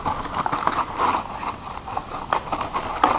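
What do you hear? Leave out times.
Cardboard fireworks boxes and packs being handled by hand: rustling, light taps and scrapes of packaging.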